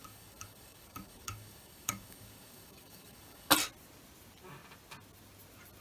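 Small, irregular clicks and taps of fly-tying tools and fingers being handled at the vise, with one sharper click a little before three and a half seconds in.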